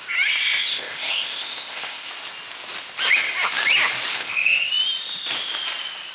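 Young proboscis monkeys squealing at play: short, high-pitched squeaks and gliding calls in a few bursts, over a steady high insect drone.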